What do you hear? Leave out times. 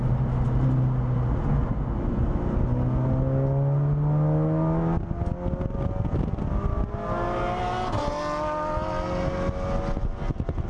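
Audi S3 race car's turbocharged four-cylinder engine heard from inside the cabin at racing speed: it pulls hard with rising revs through two upshifts.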